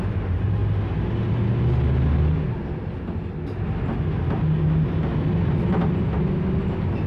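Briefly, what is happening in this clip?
Loud, steady low rumble of a moving public-transport vehicle heard from inside the passenger cabin. A low hum in it rises and falls, and a few faint clicks sound now and then.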